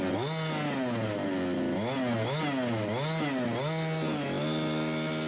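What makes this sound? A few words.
RC car engine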